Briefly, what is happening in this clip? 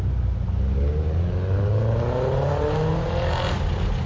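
Classic Volkswagen Beetles' air-cooled flat-four engines running as the cars drive past one after another.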